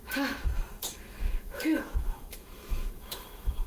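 A person breathing hard while stepping in place on carpet, with two short voiced exhales and soft, regular thuds of bare feet about twice a second. A few sharp clicks come in between.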